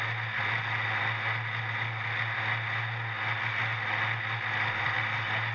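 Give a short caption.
Small two-stroke nitro engine of a 1/8 RC buggy, an HPI Trophy 4.6 with a Picco .28, idling steadily with the car standing still.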